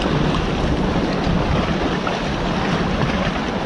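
Steady wind noise on the microphone, with water lapping below.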